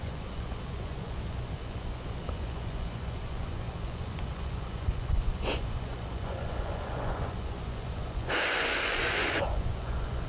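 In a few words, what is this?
breathing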